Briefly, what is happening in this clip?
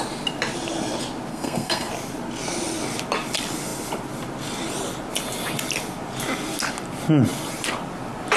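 Crisp sourdough toast being bitten and chewed close by, heard as scattered small crunches and clicks, with light clinks of hands and bread on a plate.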